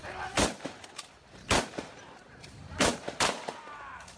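Police gunfire: five single shots at uneven spacing, roughly a second apart, two of them close together near the middle.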